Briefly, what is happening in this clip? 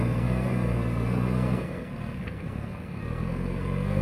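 JCB backhoe loader's diesel engine working hard as the front bucket pushes soil, its pitch stepping up and down with the throttle.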